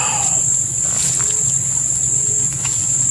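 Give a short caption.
Insects droning steadily at a high pitch in the grass.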